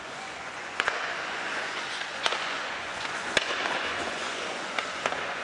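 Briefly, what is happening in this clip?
Ice hockey play: skates scraping on the ice, with several sharp clacks of sticks striking the puck.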